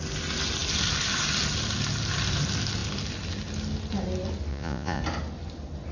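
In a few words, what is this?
hot oil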